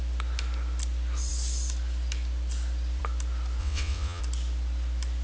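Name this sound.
mouse click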